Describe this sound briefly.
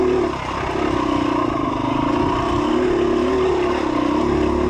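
2017 KTM 250 EXC-F dirt bike's four-stroke single-cylinder engine being ridden along a dirt trail, on and off the throttle.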